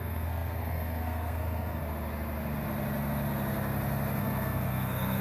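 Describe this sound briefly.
Diesel engine of a loaded log truck approaching and passing close by.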